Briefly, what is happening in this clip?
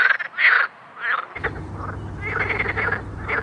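Frogs calling in a spring mating chorus. A close frog gives loud rasping croaks, about five in quick succession.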